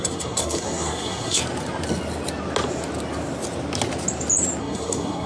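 Small clicks, taps and faint squeaks of hands handling a taped plastic photocard holder and its cardboard backing, with one sharp click about two and a half seconds in, over a steady low hum.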